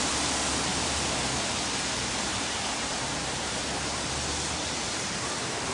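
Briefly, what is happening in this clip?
Steady street noise on a wet road.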